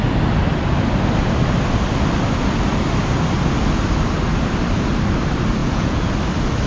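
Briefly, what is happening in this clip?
Steady wind noise on the microphone, strongest low down, over the wash of surf breaking on the rocks below.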